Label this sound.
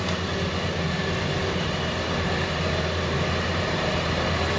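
combine harvester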